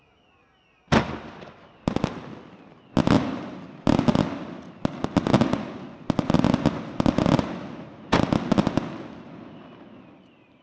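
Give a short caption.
Aerial firework shells bursting in a display.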